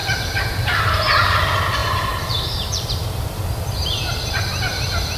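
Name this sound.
wild turkey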